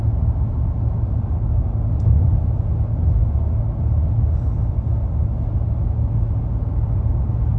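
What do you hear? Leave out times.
Steady low road and tyre rumble of a car cruising at highway speed, heard from inside the cabin.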